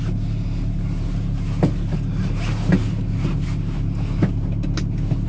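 Toyota Supra's twin-turbo 2JZ-GTE straight-six idling steadily, heard from inside the cabin, with a few light clicks. Near the end the revs rise and fall in a short blip.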